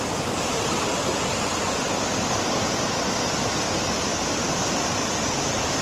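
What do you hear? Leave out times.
Swollen, rain-fed river rushing through the spans of a concrete bridge and churning past its pillars: a steady, unbroken rush of turbulent water.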